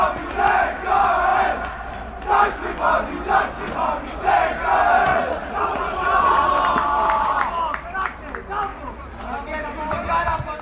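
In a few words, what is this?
group chant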